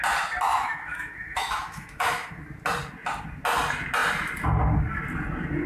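Spoon clicking and scraping against a plate as food is scooped up, about two sharp clicks a second. The clicks stop about four and a half seconds in, giving way to a steadier low rumble.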